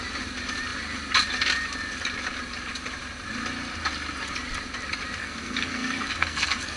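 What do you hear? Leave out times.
Off-road vehicle engine running at a low, steady pace over a rough dirt trail, with rattling and wind noise on the microphone.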